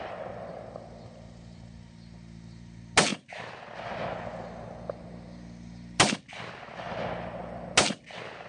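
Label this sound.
pistol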